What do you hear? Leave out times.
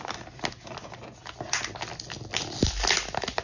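Plastic packaging crinkling and crackling as a metallised foil pouch and an inner clear plastic bag are handled and torn open.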